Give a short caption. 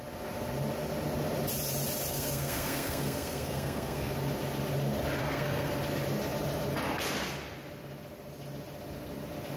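Steel-coil cut-to-length line running, its drive motors humming steadily while steel plate moves over the roller conveyor to the stacker.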